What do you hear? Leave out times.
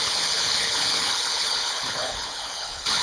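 Handheld power tool grinding into a rock to carve it.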